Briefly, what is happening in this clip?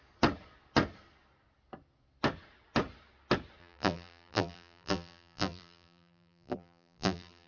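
Hammer blows nailing wooden boards.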